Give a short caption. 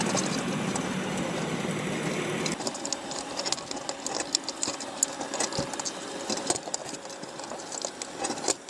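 Underwater sound inside a crowded wire crab trap: many crabs' shells and claws clicking and scraping against each other and the mesh in a dense, irregular crackle.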